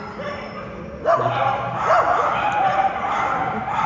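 Giant Schnauzer K-9 yipping and whining in a loud, high-pitched run of cries that starts about a second in.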